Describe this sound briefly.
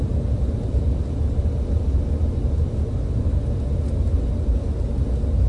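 Cabin noise of an Embraer ERJ-175 on its takeoff roll.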